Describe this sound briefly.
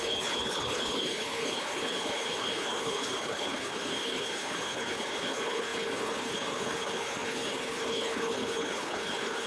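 Hoover WindTunnel Rewind upright vacuum cleaner running on a rug as it is pushed back and forth: a loud, steady rush of air with a motor whine over it, the lower hum wavering slightly with the strokes.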